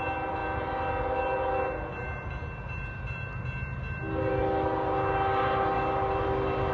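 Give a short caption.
Nathan Airchime K5HL five-chime locomotive horn on GE freight locomotives, blowing a multi-note chord. A short blast and a long blast come first.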